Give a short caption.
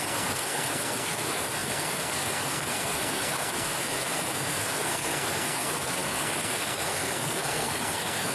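A small creek spilling down a short rocky cascade, its water making a steady, even rush.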